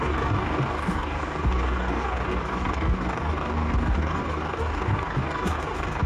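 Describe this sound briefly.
Tractor engine running steadily.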